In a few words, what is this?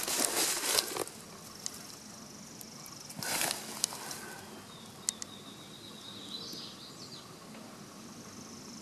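footsteps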